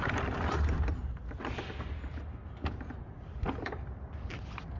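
A few sharp clunks and clicks of doors or latches being handled, the loudest about a second in, over a low steady rumble.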